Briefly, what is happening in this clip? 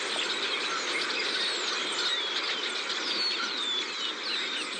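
A huge flock of blackbirds calling all together: a steady, dense din of countless overlapping high chirps and whistles.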